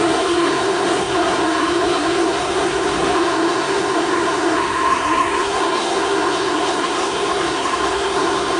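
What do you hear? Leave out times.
Pulsed fibre laser cleaning aluminium moka pot parts.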